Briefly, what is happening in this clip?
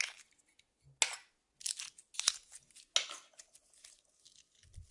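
Hands stretching and folding clear slime mixed with glitter and crushed lip balm crumbs.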